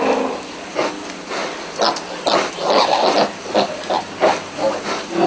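A sow and her young piglets grunting, many short calls in quick, irregular succession.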